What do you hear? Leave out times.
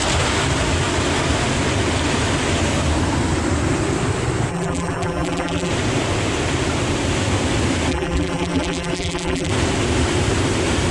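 Fast river water rushing over rocks in a steady, even wash of noise.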